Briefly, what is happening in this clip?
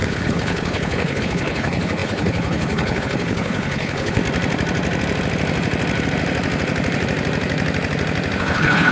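Kubota two-wheel walking tractor's single-cylinder diesel engine chugging steadily under load as it pulls a disc plough through wet paddy soil.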